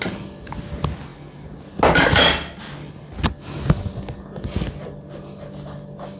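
Kitchenware clinking and clattering as a spoon works blended sauce through a plastic sieve over a ceramic bowl, with a louder clatter about one and a half seconds in and a few sharp clinks after it.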